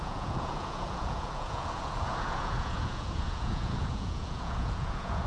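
Wind buffeting the microphone over a steady rumble of vehicle noise.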